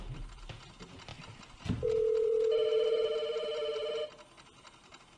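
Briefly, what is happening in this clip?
Telephone ringing tone.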